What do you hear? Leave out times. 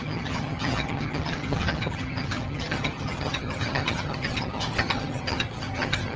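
Howard Miller 613-226 pendulum wall clock ticking steadily and faintly.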